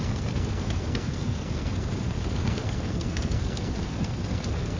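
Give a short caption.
Wood fire burning in a perforated metal fire pit: a steady low rumble of flames with frequent sharp crackles and pops from the burning logs.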